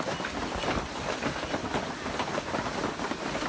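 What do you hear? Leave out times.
Hailstorm: a loud, dense clatter of hailstones and rain pelting down without a break, full of sharp little impacts.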